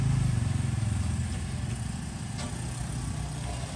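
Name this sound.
vehicle engine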